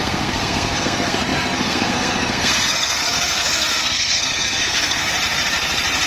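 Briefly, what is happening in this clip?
Homemade engine-driven circular saw bench running steadily and ripping acacia planks.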